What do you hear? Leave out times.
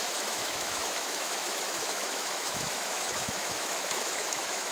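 Forest brook running into a pond: a steady rush and burble of flowing water.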